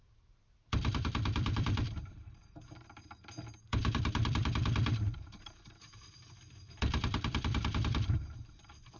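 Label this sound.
machine gun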